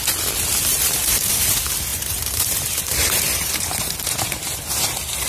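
Dry leaves and twigs rustling and crackling close to the microphone as a hand pushes through forest litter and moss to grip a mushroom, with a few small sharp snaps.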